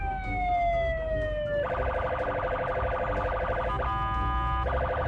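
Police patrol car siren. A long wail falls slowly in pitch, then about one and a half seconds in it switches to a very fast warble, broken briefly by a steady tone near the end, over the low rumble of road traffic.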